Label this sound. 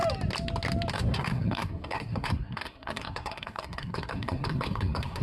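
shouting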